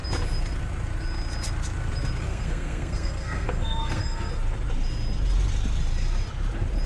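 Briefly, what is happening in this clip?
Cummins ISX15 diesel of a tractor-trailer truck running with a steady low rumble, heard from inside the cab.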